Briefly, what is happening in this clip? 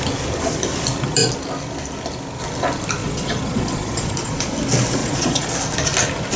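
Metal fork clinking and scraping on a ceramic plate while eating, with scattered small clicks and soft mouth sounds.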